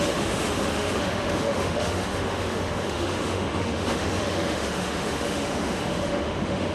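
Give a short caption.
A boat's motor running steadily as a low hum with a thin constant whine, over the rush of water churning beside the hull and some wind on the microphone.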